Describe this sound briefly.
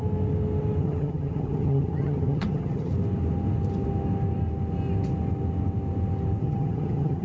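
Airliner cabin noise during the descent before landing, heard from a window seat over the wing: a steady, dense rush of jet engines and airflow, with a droning hum held on two pitches that waver slightly.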